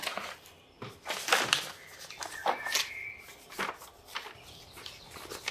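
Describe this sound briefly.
Crayon scribbling on paper in quick, irregular strokes, with the paper rustling as it is handled.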